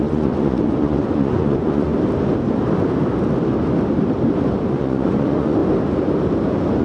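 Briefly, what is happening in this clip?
Strong wind buffeting the microphone over the steady noise of breaking surf, an even rush with no breaks or changes.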